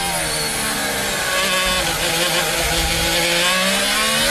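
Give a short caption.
Onboard sound of a 2018 Mercedes Formula One car's 1.6-litre turbocharged V6 hybrid engine.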